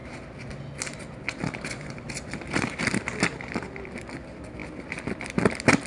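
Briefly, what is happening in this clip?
Paper banknotes being counted by hand off a thick stack, each note flicked with a crisp paper snap.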